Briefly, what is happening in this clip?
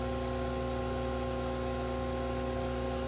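Steady hum of a Rawmid multi-oven's fan running.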